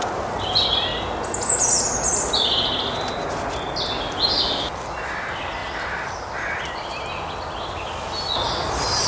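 Small birds singing, a series of short, separate high chirping phrases over a steady outdoor background hiss.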